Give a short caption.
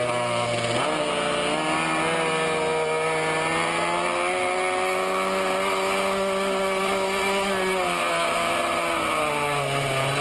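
Minimoto's small two-stroke engine at racing speed, heard from on board. Its pitch climbs as the throttle is held open and drops away when the rider backs off for corners, over and over.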